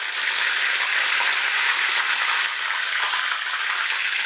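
Fresh curry leaves sizzling in hot oil: a steady frying hiss with scattered small crackles.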